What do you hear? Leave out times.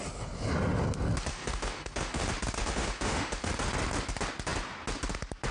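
A chain of matchsticks flaring one after another with a steady hissing crackle.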